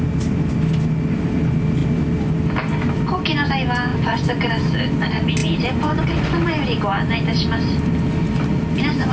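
Cabin noise inside an Airbus A350-900 taxiing on the ground: a steady low rumble and hum from its Rolls-Royce Trent XWB engines and airframe, with a fixed droning tone.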